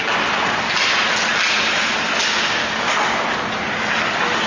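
Ice hockey play in a rink: a steady wash of noise with short scraping streaks from skates cutting the ice and sticks knocking.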